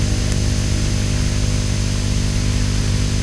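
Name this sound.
electrical hum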